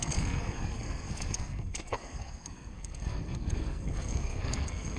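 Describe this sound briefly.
Conway WME mountain bike riding fast down a rough, rocky downhill trail: tyres rolling over rock and gravel, and the bike rattling with many sharp clicks and knocks. Wind rushes steadily over the microphone.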